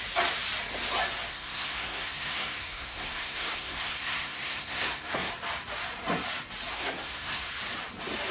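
A cloth rubbing back and forth over a waxed wooden tabletop in repeated strokes, buffing off the excess wax.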